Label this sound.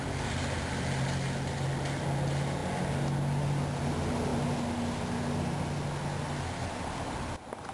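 traffic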